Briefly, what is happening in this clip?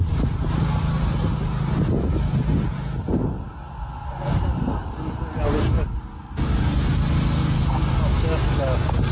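Outdoor street ambience while walking: road traffic passing, with a low rumble of wind on the phone's microphone.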